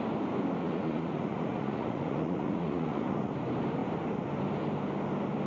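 Mountain stream in flash flood: muddy floodwater rushing fast through a narrow stone-walled channel, a steady loud rush without a break.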